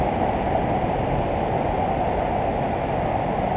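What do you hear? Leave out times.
Steady low rumble of wind buffeting a microphone high up on a crane hook.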